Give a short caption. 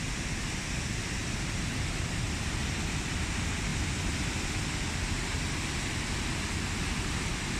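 Waterfall and cascading river water rushing: a steady, unbroken noise.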